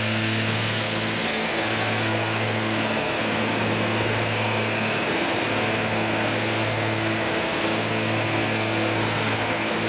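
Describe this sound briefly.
Propeller-driven light aircraft's engine and airflow heard inside the cockpit on final approach: a steady drone with a low hum that wavers slightly, over a constant rush of air noise.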